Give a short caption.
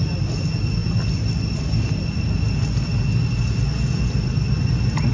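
Outdoor ambience: a steady, high-pitched insect drone over a low rumble, with a few faint ticks.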